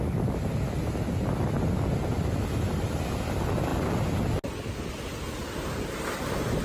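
Ocean surf breaking and washing up the beach, with strong wind buffeting the microphone. The sound drops out for an instant about four seconds in, then the surf and wind carry on.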